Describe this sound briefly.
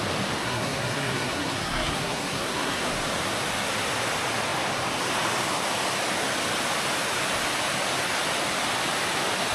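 Mountain stream rushing and cascading over rocks at the top of a waterfall: a steady, loud rush of white water.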